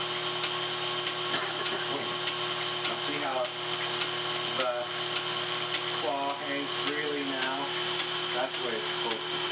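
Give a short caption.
Bucket milking machine running on a cow: the vacuum pump gives a steady motor hum with a few held tones while the teat cups are fitted and draw milk.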